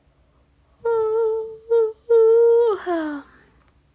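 A young woman humming with her mouth closed: a note held at one steady pitch, broken into three pieces starting about a second in, ending in a breathy slide downward.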